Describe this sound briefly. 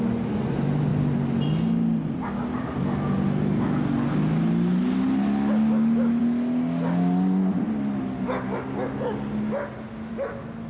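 Ferrari F430's V8 engine pulling away, its pitch climbing and dropping through several revs and gear changes.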